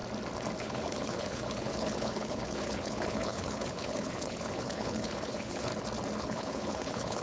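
Humba sauce of soy, vinegar and cola bubbling at a steady simmer around pork hocks in the pot, with many small pops: the dish is cooked through.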